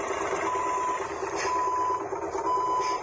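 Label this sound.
reversing beeper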